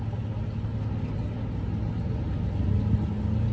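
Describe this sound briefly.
Boston Whaler Outrage's outboard motor running at low speed.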